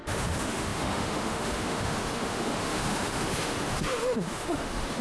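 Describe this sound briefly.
Whitewater rushing and splashing loudly around the bow of an inflatable kayak running a rapid over a river block ramp, close to the boat-mounted microphone.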